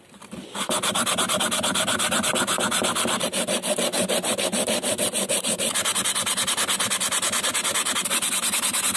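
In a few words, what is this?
wood scraping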